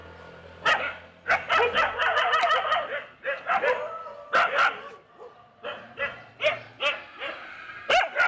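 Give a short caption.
Several stray dogs barking in a near-continuous racket.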